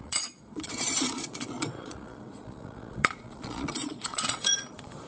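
Steel wrenches and sockets clinking and rattling against each other as a hand rummages through a pile of hand tools, with several sharp metallic clinks that ring briefly.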